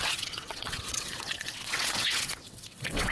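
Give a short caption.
Irregular rustling, crackling and scraping as a person rummages under a futon.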